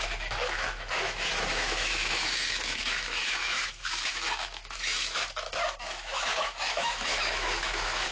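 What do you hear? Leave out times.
Latex modelling balloons rubbing and scraping against each other and the hands as they are twisted and locked together, a continuous rough rub broken by many short sharp scrapes.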